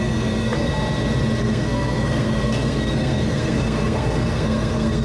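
A steady low hum fills the background, with a few faint, brief higher tones over it.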